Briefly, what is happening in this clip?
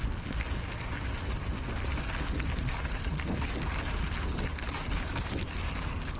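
Mountain bike tyres rolling over a gravel road, a continuous crunching rumble, mixed with wind buffeting the handlebar-mounted microphone.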